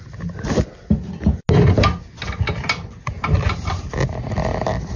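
Scattered clicks and rubbing of a flexible metal toilet supply line and its nut being turned by hand onto a chrome shutoff valve, with a louder knock about two seconds in.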